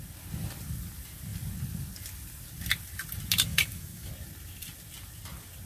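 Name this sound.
frying pan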